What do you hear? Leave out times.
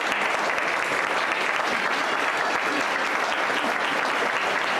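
Banquet audience applauding steadily.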